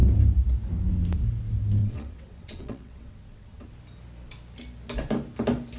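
Winged corkscrew being twisted into a wine bottle's cork. A low rumble of handling noise comes first, then a run of sharp clicks from the corkscrew and bottle about four and a half seconds in.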